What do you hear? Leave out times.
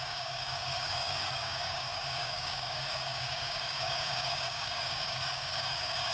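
Motorcycle riding along the road, heard from a camera mounted on the bike: a steady hiss of wind and road noise over a low engine note, the level swelling and easing gently.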